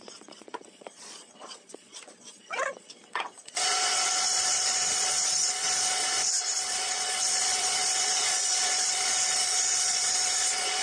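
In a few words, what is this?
table saw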